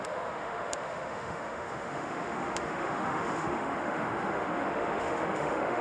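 Boeing C-17 Globemaster III's four Pratt & Whitney F117 turbofan engines running as the jet taxis: a steady jet rush that grows a little louder in the second half.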